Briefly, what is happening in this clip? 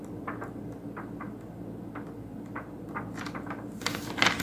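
Pages of a thick illustrated children's Bible being leafed through: faint light paper ticks and clicks.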